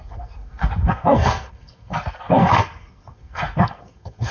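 Dog giving short vocal bursts about four times; the two loudest come about a second and about two and a half seconds in.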